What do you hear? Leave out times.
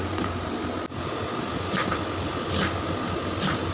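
Chef's knife chopping red onions on a wooden cutting board.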